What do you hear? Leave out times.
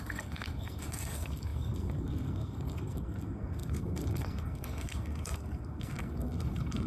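Several cats eating dry cat food close up, with irregular sharp crunches of kibble being bitten and chewed.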